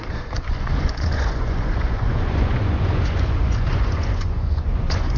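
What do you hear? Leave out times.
Wind buffeting the microphone during a fast mountain bike descent, over the rumble of tyres rolling on a hardpacked dirt trail, with scattered clicks and rattles from the bike.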